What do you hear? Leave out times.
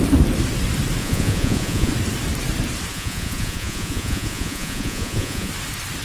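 Steady rain with thunder.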